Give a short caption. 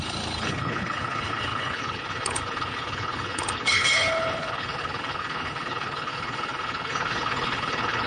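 Tractor engine sound running steadily with a low, even hum that briefly dips a couple of times.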